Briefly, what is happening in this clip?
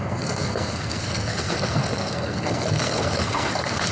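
Water gushing from a fish-stocking discharge pipe and splashing into a lake: a steady rush with a few sharper splashes as trout drop out of the pipe into the water.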